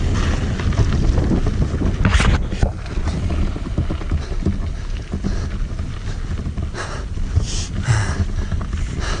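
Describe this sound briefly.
Wind rushing over an action camera's microphone, mixed with tyres rolling on dirt, as a full-suspension mountain bike descends singletrack.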